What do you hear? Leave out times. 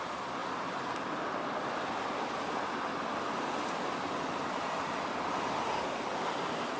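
Twin turboprop engines and six-bladed propellers of an ATR 72 airliner running, over a steady rushing noise.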